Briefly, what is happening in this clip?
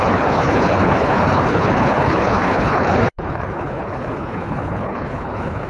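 Mountain stream rushing powerfully down a narrow rocky cascade, a steady, dense noise of white water.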